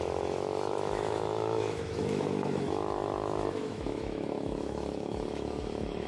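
Sur-Ron electric dirt bike's motor whining under throttle as it is ridden, surging twice in the first half, then running at a steadier, quieter pitch.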